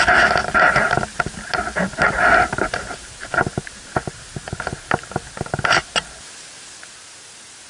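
Footsteps crunching and rustling through dry fallen leaves, in quick irregular crackles. They stop about six seconds in, and only a faint background remains.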